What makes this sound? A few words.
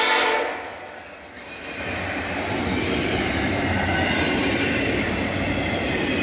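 freight train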